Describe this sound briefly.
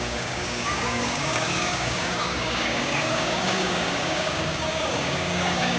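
Ice rink ambience: a steady mechanical hum under indistinct chatter and calls from players and spectators.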